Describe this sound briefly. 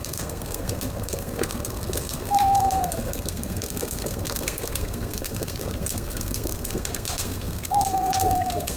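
Steady bubbling of a cauldron over a crackling fire, with scattered sharp crackles throughout.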